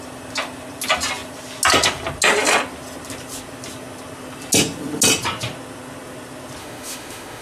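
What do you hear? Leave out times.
Kitchen clatter of pots, dishes and utensils being handled and set down.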